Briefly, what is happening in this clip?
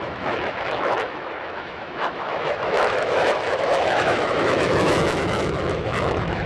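F-16 fighter jet's engine roaring as it flies past.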